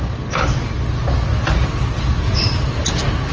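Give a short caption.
Sharp metallic clicks of pliers working at a refrigerator's copper capillary tube, about eight scattered clicks over a steady low hum.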